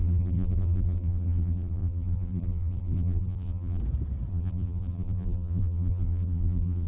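Steady low rumble of a car driving along a street, heard from inside the cabin: engine and tyre noise.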